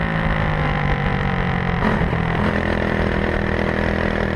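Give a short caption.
Racing kart engine at racing speed, heard from on board.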